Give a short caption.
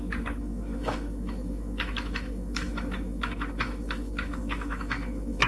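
Computer keyboard typing in short runs of key clicks with pauses between them.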